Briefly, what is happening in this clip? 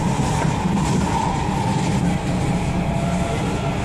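SMRT C751B train cabin noise while running at speed on elevated track: a steady rumble of wheels on rail with faint steady motor tones.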